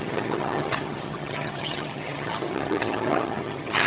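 Rubber boots wading through shallow muddy paddy water, sloshing with a few soft splashes, the loudest near the end.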